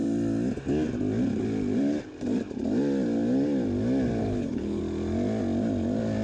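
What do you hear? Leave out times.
2018 Husqvarna TX 300's two-stroke single-cylinder engine under load, revving up and down as the throttle is worked.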